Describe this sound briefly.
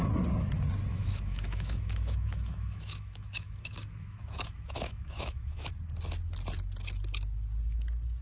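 A small hand tool scraping through gritty, sandy soil: a run of short, quick scrapes and clicks.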